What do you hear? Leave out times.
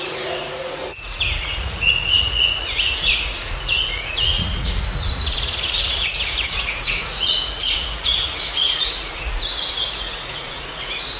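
Dense chorus of many songbirds singing at once, with quick chirps and trills overlapping, and a low rumble underneath.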